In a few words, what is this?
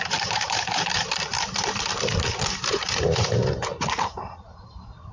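stick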